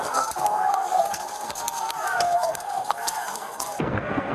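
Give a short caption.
A crowd of rioters shouting and yelling in a close-quarters clash with police, with scattered sharp knocks and bangs.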